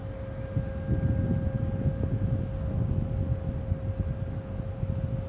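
Wind buffeting the microphone in loud, gusty low rumbles over a steady hum from the container ship passing close by.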